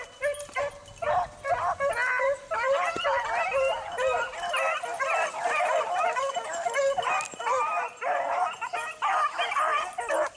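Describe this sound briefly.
A pack of beagles baying on a rabbit's track, many dogs' voices overlapping in a dense, continuous chorus of short calls.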